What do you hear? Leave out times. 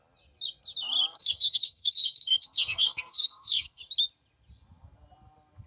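Caged kecial kuning white-eye singing.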